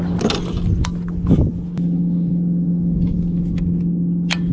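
Kayak's bow-mounted electric trolling motor running with a steady low hum, with a few sharp clicks and one thump in between.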